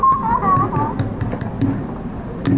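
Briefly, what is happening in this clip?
Light clicks and taps of small plastic toys handled on a table.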